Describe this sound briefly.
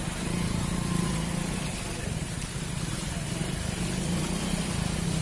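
Motorcycle engine running steadily while the bike rides through shallow floodwater on a road, with a faint hiss of wind and water.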